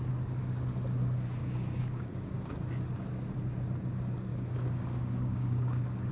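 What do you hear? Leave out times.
Steady low hum of a motorboat engine running, with wind and water noise around the kayak.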